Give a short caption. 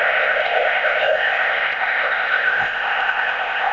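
Yaesu FT-857D HF transceiver receiving on 40-metre LSB through its speaker.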